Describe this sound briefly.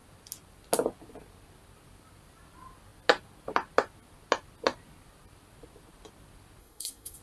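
Silicone pop-it bubbles being pressed one after another and a pair of dice being rolled and landing on the silicone board. The result is scattered sharp pops and clicks, often in quick clusters of several, with pauses between.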